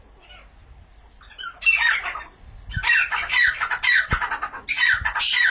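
Francolins (teetar) calling. After a quiet start, a loud series of harsh, repeated calls begins about one and a half seconds in. Each note falls in pitch, roughly two a second, with a few dull thumps underneath.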